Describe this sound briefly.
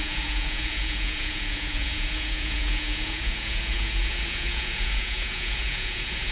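Snowmobile engine running steadily at cruising speed, heard from the rider's seat.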